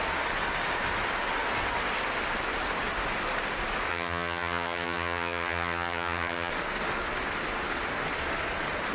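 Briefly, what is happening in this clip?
Theatre audience applauding with dense, steady clapping.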